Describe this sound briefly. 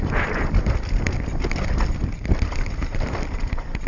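A 2016 GT Fury World Cup downhill mountain bike riding fast down a dirt trail: tyres crunching over dirt and small rocks with a constant patter of rattles and knocks from the bike, over a steady rumble of wind on the microphone.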